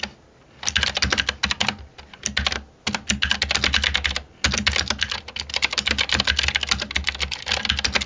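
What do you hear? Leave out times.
Typing on an Epomaker GK96S mechanical keyboard with KAT-profile keycaps, picked up close.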